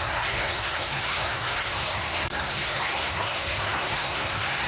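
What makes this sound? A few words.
pouring water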